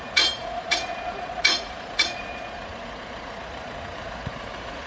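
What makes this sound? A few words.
crossing bell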